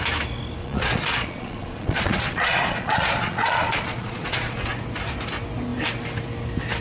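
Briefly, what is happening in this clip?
A dog barking in several runs of short barks, with a few sharp knocks in between.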